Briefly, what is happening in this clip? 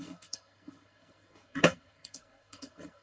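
Scattered clicks of a computer mouse being operated, most of them faint.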